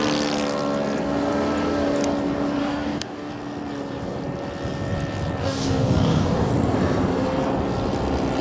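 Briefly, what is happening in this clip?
Radio-controlled model aeroplanes' propeller motors droning, with several overlapping tones.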